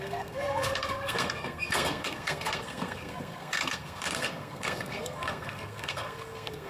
River Wye, Forest of Dean, UK - Footbridge from England to Wales
Walking across the squeaky footbridge over the River Wye. Only 6 people are allowed on the bridge at any time; the more people walking on the bridge the more it bounces and squeaks.
(Zoom H4n internal mics)